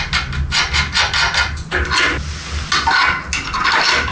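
Steel parts of a 7¼-inch gauge steam locomotive's rear driving axle suspension being handled as the coil springs and spring bar are fitted by hand: a quick run of clicks, clinks and scrapes, over a steady low hum.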